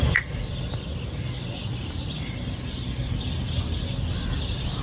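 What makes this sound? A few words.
ostrich pecking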